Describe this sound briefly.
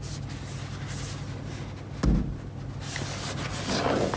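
Knit-gloved hands rubbing and scraping against a cardboard mouse box as it is turned over and handled.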